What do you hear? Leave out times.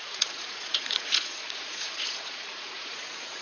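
Ice cubes clinking and rattling in a bowl in several short bursts as cold somen noodles are packed with ice by hand, over the steady rush of a mountain stream.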